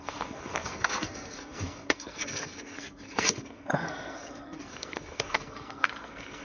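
Handling noise of a foil-faced foam insulation board (Celotex) and fishing line: irregular rustles, scrapes and small clicks as the lure rig's line is wrapped around the board, with one sharper click about three seconds in.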